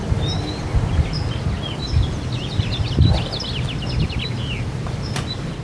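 Small birds chirping and twittering in quick, overlapping short calls over a low outdoor background rumble, with one brief low sound about two and a half seconds in; it all fades out just before the end.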